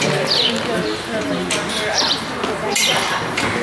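Indistinct voices in the background, with a small bird chirping in short falling notes a couple of times and a few sharp clicks, the loudest about three seconds in.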